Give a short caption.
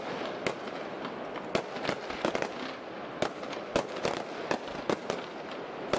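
Fireworks display.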